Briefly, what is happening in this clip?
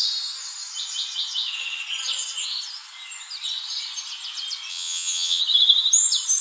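Recorded bird chorus.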